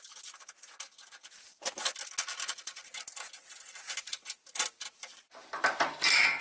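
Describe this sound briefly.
Small metal parts of a cab door lock and handle clicking, ticking and rattling as they are fitted and worked by hand on a steel door frame.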